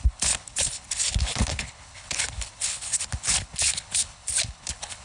Sound effects > Objects / House appliances
kāršu maisīšana / card shuffling
item, closeup, recording, household